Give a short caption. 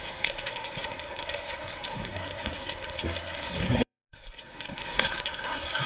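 Underwater sound of rushing bubbles over a steady watery hiss.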